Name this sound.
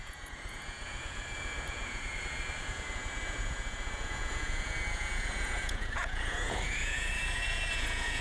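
dog; RC helicopter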